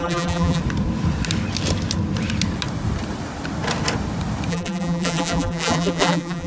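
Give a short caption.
Wood fire crackling inside a small homemade sheet-metal can stove: scattered sharp pops and snaps.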